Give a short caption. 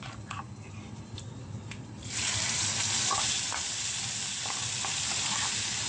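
Hot-oil tempering sizzling in a non-stick pan, with cumin, mustard seeds and dried red chillies crackling and a wooden spatula scraping and tapping.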